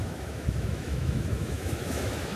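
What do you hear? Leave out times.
Small waves breaking and washing up a sandy beach in a steady surf wash, with wind buffeting the microphone as a low rumble.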